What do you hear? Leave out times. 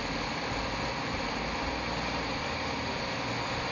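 John Deere combine harvester working a grain field.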